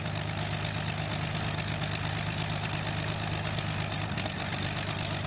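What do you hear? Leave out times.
Rolls-Royce Merlin 27-litre V12 aero engine running steadily at low speed on a ground-run stand, its propeller turning.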